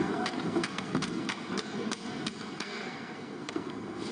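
Repeated sharp knocks, about three a second, thinning out after about three seconds, over a steady low background rumble.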